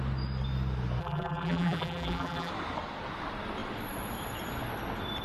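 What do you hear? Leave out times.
Steady road traffic at a city street junction.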